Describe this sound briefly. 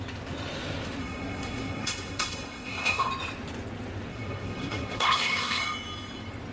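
Kitchen clatter: metal utensils and dishes clinking.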